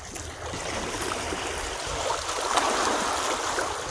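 Small waves lapping and trickling among shoreline rocks: a steady, crackly wash of water with a low rumble underneath.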